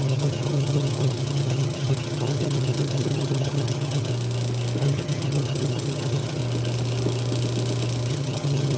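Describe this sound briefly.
Electric motor of a rotating Christmas tree stand humming steadily as the tree turns.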